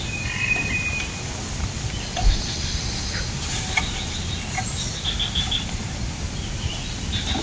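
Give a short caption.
Several birds chirping and calling.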